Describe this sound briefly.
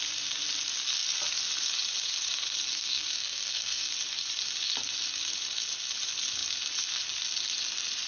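Breakfast sausage links sizzling in a nonstick frying pan, a steady hiss.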